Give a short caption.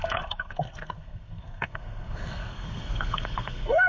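Seawater sloshing and gurgling around a camera held at the surface in small surf, with scattered clicks and splashes against the housing.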